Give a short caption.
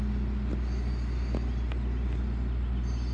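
BNSF double-stack container train rolling past: a steady low rumble of wheels on the rails, with a few faint clicks.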